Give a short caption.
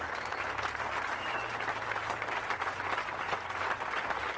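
Crowd applauding, steady sustained clapping.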